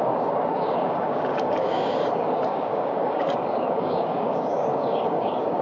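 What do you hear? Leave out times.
Steady outdoor rushing noise with a few faint bird chirps over it.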